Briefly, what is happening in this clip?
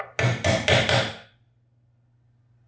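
Small hammer tapping a steel pin punch to drive the tiny fixing pins of metal nameplates into a cast-aluminium tool housing. The tapping comes in about seven quick runs of rapid light blows, with short pauses between runs.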